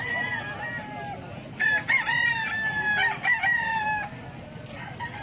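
Gamecock crowing: one loud, close crow lasting about two seconds, starting about one and a half seconds in, with fainter crowing before it.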